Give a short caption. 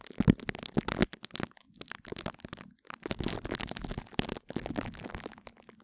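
Glue stick rubbed and dabbed on cling film stretched over a microphone grille, close up: sticky crackling in uneven strokes.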